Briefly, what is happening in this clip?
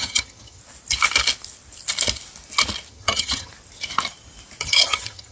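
Short-handled hand hoe striking and scraping dry, stony soil.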